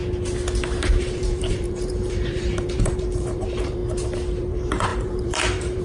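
Handling noise from a small relay module and its wire leads: scattered light clicks and taps, the sharpest about five and a half seconds in, over a faint steady hum.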